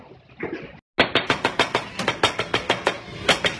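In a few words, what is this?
knife chopping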